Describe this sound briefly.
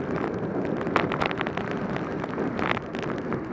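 Bicycle ride through rain-soaked city traffic: a steady hiss of wet road and passing cars, peppered with sharp ticks of raindrops hitting the camera.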